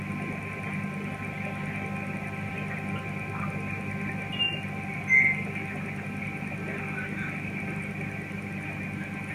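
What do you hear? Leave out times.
Steady hum from a running reef aquarium's pumps and equipment, holding several constant tones.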